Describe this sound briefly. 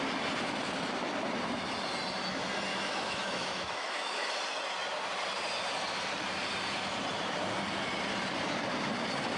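Freight train of autorack cars rolling past at speed: a steady rumble and clatter of steel wheels on the rails, with faint drifting wheel squeals throughout.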